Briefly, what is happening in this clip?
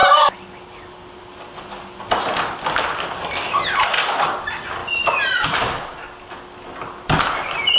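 Girls' high-pitched wordless squeals and cries, sliding up and down in pitch, in three spells with short pauses between.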